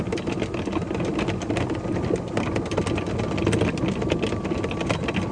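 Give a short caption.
Racka RGC1 48-volt electric golf cart climbing a steep grassy hill under load, slowing as it goes. A faint steady motor whine sits over a steady rumble and a dense rattle of loose body hardware, not yet tightened after shipping.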